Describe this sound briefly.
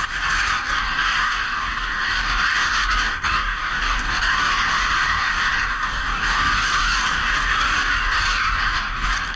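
Steel runners of a sport toboggan scraping and hissing over the packed snow of a toboggan run.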